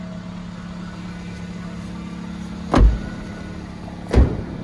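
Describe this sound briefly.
Gasoline Toyota Corolla engine idling steadily with a low hum. Sharp thumps break in.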